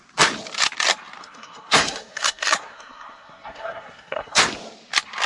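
A volley of 12-gauge shotgun shots fired at geese coming into decoys: about nine sharp blasts in quick clusters, the three loudest about two seconds apart. Goose honks are heard between the shots.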